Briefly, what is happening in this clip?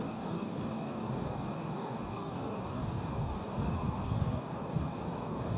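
Outdoor ambience: scattered short, high bird chirps over a steady background hiss.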